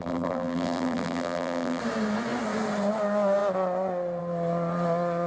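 Rally car engine running at high revs, its pitch wavering through the first half and then held steady toward the end.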